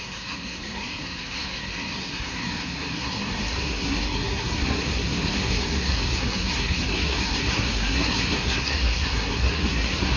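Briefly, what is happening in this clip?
Freight train wagons rolling past: a steady rumble and clatter of steel wheels on the rails.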